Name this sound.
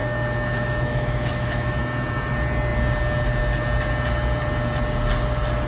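hair clipper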